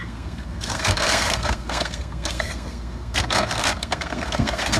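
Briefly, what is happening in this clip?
Handling noise from a pair of leather sneakers being picked up and moved about: irregular crinkling, rustling and soft knocks, coming in clusters with short gaps.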